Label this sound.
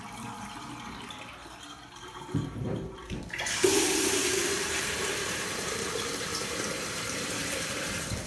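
water tap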